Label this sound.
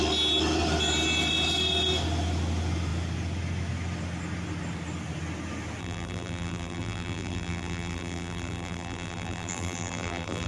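truck traffic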